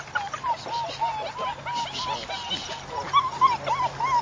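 Dutch Shepherd puppies yipping and whining in play: a rapid string of short, high-pitched calls, several a second, with a brief lull about halfway through.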